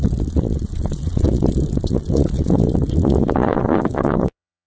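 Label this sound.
wind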